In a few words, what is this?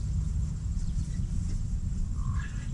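bird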